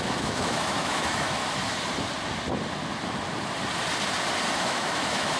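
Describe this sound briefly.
Wind-driven waves breaking on a sandy lakeshore.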